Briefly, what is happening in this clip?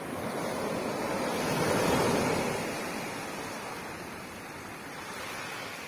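Small sea waves breaking and washing up over a beach of broken shells.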